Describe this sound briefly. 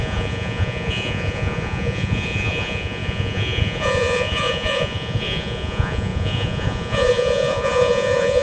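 A vehicle horn honks.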